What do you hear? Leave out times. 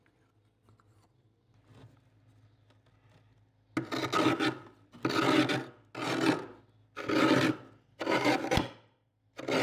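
A knife scraping thick frost off the inside walls of a freezer.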